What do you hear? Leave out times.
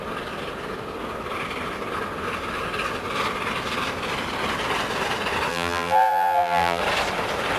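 LNER A4 Pacific steam locomotive 60019 Bittern passing at an easy pace with a train of coaches. Its exhaust and the rolling wheels grow louder as it approaches.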